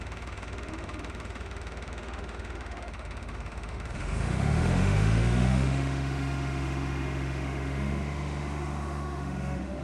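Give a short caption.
Tractor diesel engine idling steadily.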